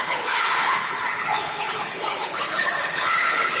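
Several children's voices calling and chattering as they play in a large gym hall.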